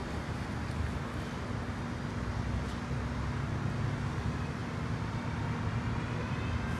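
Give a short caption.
A steady low mechanical rumble with a constant hum, like a distant motor.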